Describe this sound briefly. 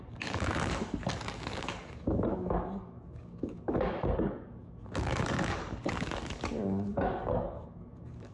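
A deck of tarot cards being shuffled by hand, in repeated short bursts of card-on-card rustling with brief pauses between.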